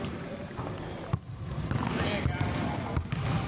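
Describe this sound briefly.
Basketballs being dribbled and bounced on a hardwood gym floor: irregular sharp slaps, one after another, with indistinct voices under them.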